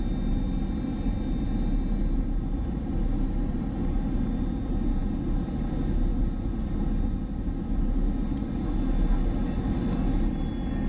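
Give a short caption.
Boeing 767 cabin noise on final approach: a steady rumble of airflow and turbofan engines.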